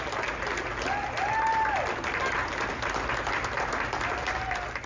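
Small audience applauding with steady, irregular clapping, with a couple of short whoops of cheering.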